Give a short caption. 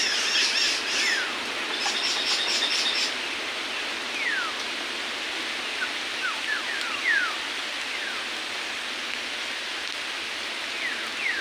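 Wild forest birds calling.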